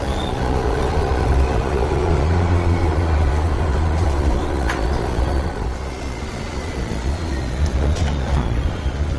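Bus cabin noise with a steady low drone, over which faint high whistles from the Voith DIWA automatic gearbox slide slowly in pitch. The whistle is the gearbox's typical sound as the bus brakes.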